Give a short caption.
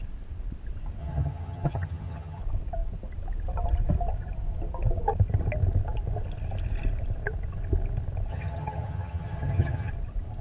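Underwater sound heard through a camera's waterproof housing: a steady low rumble of moving water with scattered small clicks and knocks.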